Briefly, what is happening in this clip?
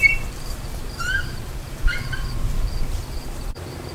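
Outdoor rural ambience: a steady high trill of crickets.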